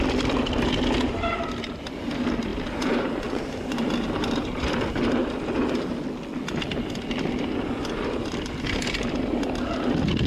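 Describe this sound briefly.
Aluminium-frame Ibis Ripley AF mountain bike ridden fast down a packed-dirt singletrack: steady rumbling tyre noise with the bike and its loaded gear rattling and clicking over bumps.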